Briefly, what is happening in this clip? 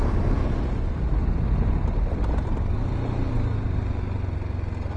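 Motorcycle engine accelerating.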